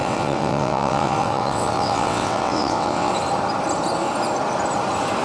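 Radio-controlled scale construction machines running: a steady mechanical drone from their motors, with a faint constant whine.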